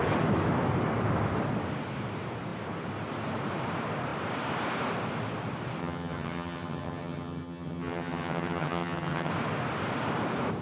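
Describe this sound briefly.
Rushing sea water and wind, a steady noise with no clear pitch, like a hull cutting through waves.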